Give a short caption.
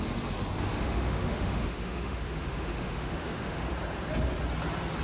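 Street traffic.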